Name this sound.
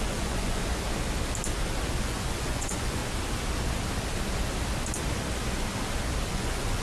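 computer mouse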